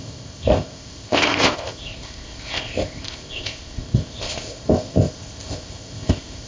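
A deck of oracle cards being shuffled by hand: a short rustling shuffle about a second in, with scattered light taps and clicks as the cards are handled.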